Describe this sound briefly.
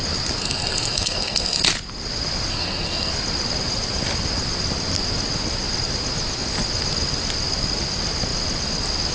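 Steady, high-pitched chorus of night insects trilling without a break, with a few sharp snaps of wood from the campfire.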